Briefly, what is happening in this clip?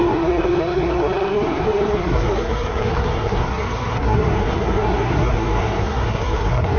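On-board sound of a 1000cc superbike engine held at high revs at race speed over a heavy rush of wind. Its pitch climbs slowly with a few small jumps and dips.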